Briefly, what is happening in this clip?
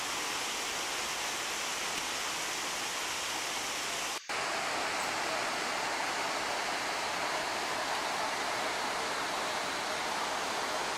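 Iguazu Falls: a steady rush of heavy falling and flowing water, broken by three very short dropouts.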